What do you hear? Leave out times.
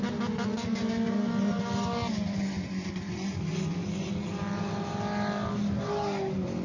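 Several race cars' engines running hard and revving as the cars are driven around the track in reverse, their pitch rising and falling as they pass.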